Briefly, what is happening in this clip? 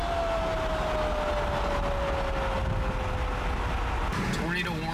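Outdoor warning siren sounding for a tornado warning, heard from a moving car over road noise.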